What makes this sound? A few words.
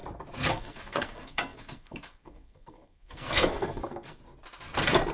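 draw knife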